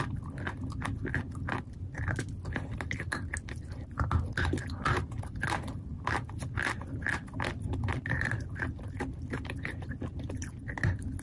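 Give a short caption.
Close-up chewing of crunchy chalk coated in wet clay paste.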